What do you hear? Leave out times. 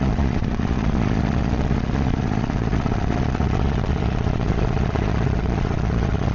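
Harley-Davidson Softail's V-twin engine running at speed, with its ignition timing advanced, heard through a microphone inside the rider's helmet.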